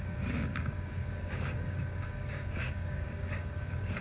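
A few faint, short scratching strokes of a stylus drawing lines on a tablet, over a steady low hum.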